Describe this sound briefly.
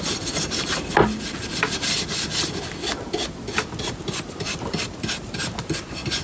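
Stiff bristle wax brush scrubbing wax onto a painted wooden stake in quick, short rubbing strokes.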